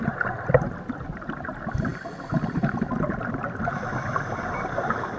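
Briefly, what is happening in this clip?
Scuba diver breathing through a regulator underwater.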